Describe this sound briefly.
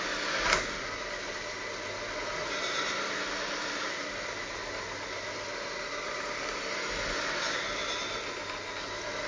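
Electric hand mixer running steadily as its beaters work a thick dough in a stainless steel bowl, the motor note swelling and easing with the load. A few sharp clacks cut in where the beaters strike the bowl.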